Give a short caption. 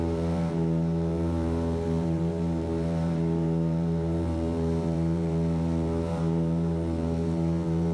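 Twin piston engines and propellers of a Britten-Norman BN-2B Islander droning steadily, heard from inside the cabin.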